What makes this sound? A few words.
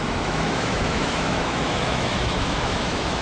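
jet engine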